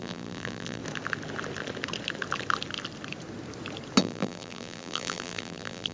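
Hot water poured onto ground coffee in a mesh pour-over dripper. The wet grounds crackle and fizz faintly as they bloom, and a single sharp click comes about four seconds in.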